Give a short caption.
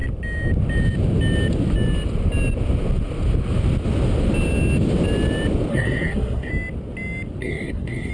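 A paragliding variometer beeping rapidly throughout, its pitch drifting up and down from moment to moment: the climb tone that signals the glider is rising in lift. Loud wind rushes over the microphone underneath.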